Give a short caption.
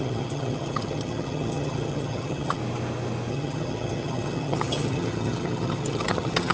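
Steady low hum of kitchen equipment.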